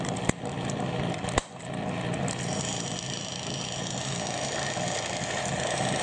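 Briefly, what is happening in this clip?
Battery-powered Plarail toy train gear motors whirring steadily.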